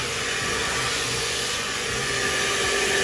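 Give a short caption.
Handheld hair dryer blowing steadily, its motor giving a steady hum under the rush of air as hair is blow-dried.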